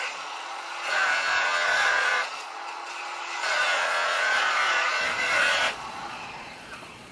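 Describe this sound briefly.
Angle grinder cutting into a rusted steel exhaust pipe in three bursts, its pitch sagging each time the disc bites.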